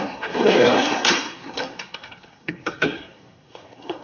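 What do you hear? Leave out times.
Steel harmonic balancers and stamped-steel crankshaft pulleys being handled and set down on a workbench.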